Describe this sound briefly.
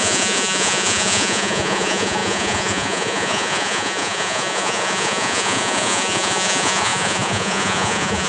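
Freight cars of a manifest train rolling steadily past at track side: a continuous loud rumble and clatter of steel wheels on the rails.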